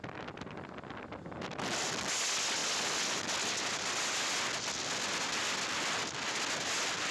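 Wind rushing over a phone microphone carried on a moving motorbike, a loud steady hiss. About one and a half seconds in it jumps abruptly louder and brighter and stays that way.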